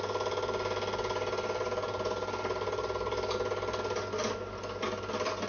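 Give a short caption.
Super 8 film projector running: the steady mechanical whirr and clatter of its motor and film transport.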